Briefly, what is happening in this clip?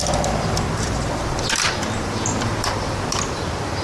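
Umarex NXG multi-pump air rifle being fired with BBs and pumped between shots.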